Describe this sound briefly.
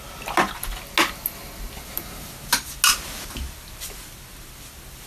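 A paintbrush clinking against a ceramic palette and water pot while being wetted and loaded.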